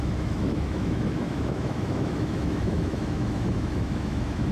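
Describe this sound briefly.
Steady low rumble of a car ferry's engines and machinery heard from on board.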